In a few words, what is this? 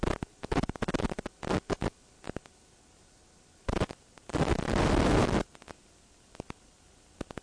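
FPV drone audio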